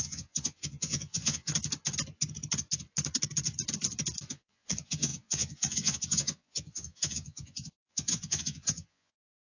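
Computer keyboard typing in quick runs of keystrokes with short pauses between runs, stopping about nine seconds in.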